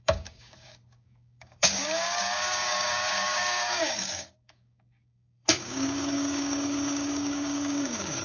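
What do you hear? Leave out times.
Electric blade coffee grinders, a Capresso and a Krups Silent Vortex, grinding beans.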